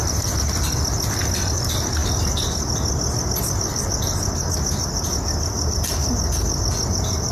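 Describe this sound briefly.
Crickets chirping in a steady, high, continuous trill, over a low background rumble.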